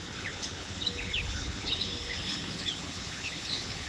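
Small birds chirping, short high calls scattered throughout, over a faint steady outdoor background rumble.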